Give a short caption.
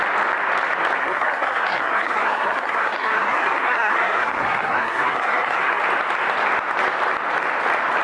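Audience applauding, steady and unbroken throughout.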